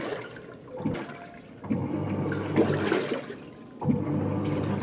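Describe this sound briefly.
Samsung WA80V4 top-loading washing machine agitating its wash water.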